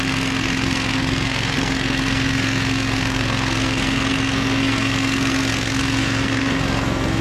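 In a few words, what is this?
leaf blower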